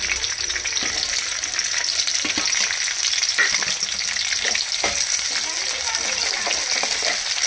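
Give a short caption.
Sliced onions and green chillies sizzling steadily in hot oil in a metal pot, with a metal spoon clicking and scraping against the pot as they are stirred.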